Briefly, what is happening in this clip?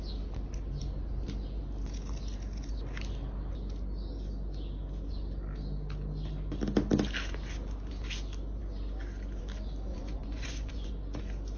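Paper being handled: sheets and laminated paper cut-outs rustling, scraping and crinkling on a table, with small scattered ticks.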